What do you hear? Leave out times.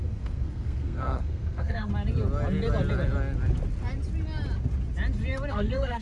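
Steady low rumble of a car's engine and tyres on a rough mountain road, heard from inside the cabin.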